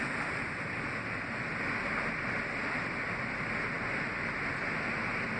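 A Kawasaki R160B subway train with Siemens propulsion, heard from inside the car, running at steady speed: an even rush of wheel and track noise with no changes.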